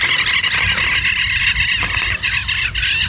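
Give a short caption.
A flock of wild waterbirds calling continuously, a dense chatter of short high calls, over a low rumble of wind.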